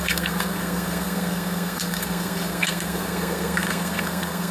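A few faint clicks and ticks of fingers handling a plastic model kit while pressing a small stencil piece onto it, heard three times over a steady low hum.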